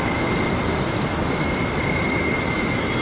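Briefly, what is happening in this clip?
Night-time forest ambience.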